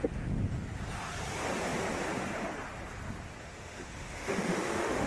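Small sea waves breaking and washing up a pebble beach, swelling louder twice, about a second in and again near the end. Wind rumbles on the microphone early on.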